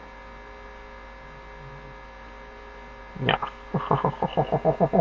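Steady electrical mains hum. About three and a half seconds in, a man's voice starts up in quick, evenly spaced pulses, about five a second, to the end.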